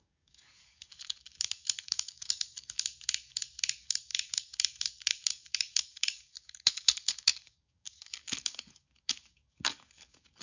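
Rapid, irregular clicking and rattling of a small plastic battery-powered toy train being handled for a test. The clicks come thick and fast for several seconds, then thin out to scattered clicks with short gaps.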